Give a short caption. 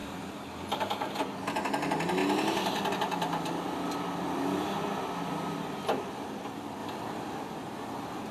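Diesel engine of a crawler-mounted cable logging yarder running under changing load, its pitch rising and falling again and again as the winches are worked. A few sharp clanks come through the engine sound.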